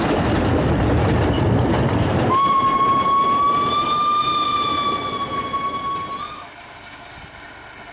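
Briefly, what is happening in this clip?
Narrow-gauge steam locomotive's whistle sounding three long, steady blasts.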